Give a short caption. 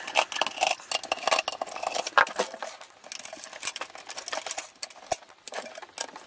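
Screwdriver working small steel screws out of an aluminium avionics case, with a steady run of irregular metal clicks and scrapes, and loose screws clinking as they drop into a metal tray.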